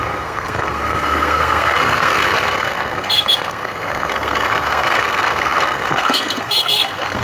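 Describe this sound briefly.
Motorcycle riding along a road, its engine and road noise running throughout.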